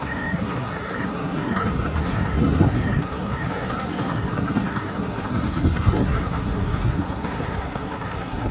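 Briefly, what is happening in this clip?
Komatsu D51PXi crawler dozer's diesel engine running steadily under load as it pushes and grades dirt.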